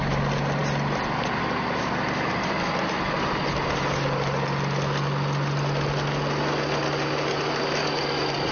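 Hard plastic toy truck wheels rolling and rattling over rough brick pavers as a loaded convoy of toy dump trucks is pulled along, a continuous gritty clatter with many small clicks. A steady low hum runs underneath, dropping out briefly about half a second in and stopping near the end.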